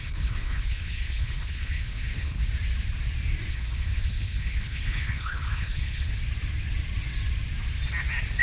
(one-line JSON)
{"title": "竹25鄉道, Guanxi Township, Hsinchu County - A variety of birds call", "date": "2017-09-15 17:18:00", "description": "A variety of birds call, Insects sound, Evening in the mountains, Binaural recordings, Sony PCM D100+ Soundman OKM II", "latitude": "24.76", "longitude": "121.15", "altitude": "338", "timezone": "Asia/Taipei"}